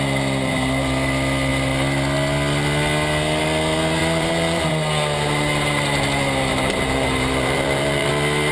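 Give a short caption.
Engine of a small Honda XR/CRF100 race bike, a single-cylinder four-stroke, heard close up from the bike itself while racing. It revs up through the gears with a rising pitch that drops sharply at each shift, over and over as it goes in and out of corners.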